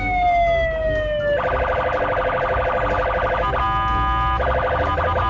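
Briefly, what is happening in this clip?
Police car siren: a long wail falling slowly in pitch.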